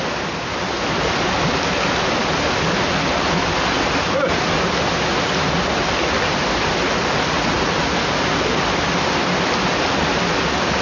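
Steady rush of flowing stream water, with one brief, sharp sound about four and a half seconds in.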